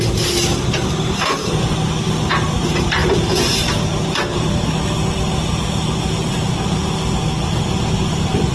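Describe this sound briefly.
Diesel tractor engine idling steadily.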